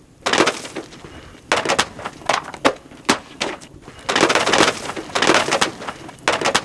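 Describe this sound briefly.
Books and paper burning in a fire pit: irregular crackling and popping, with sharp snaps and short rushing flares of flame.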